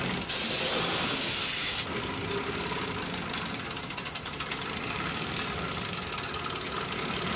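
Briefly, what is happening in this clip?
Small model steam locomotive with a double-acting oscillating-cylinder engine running under steam.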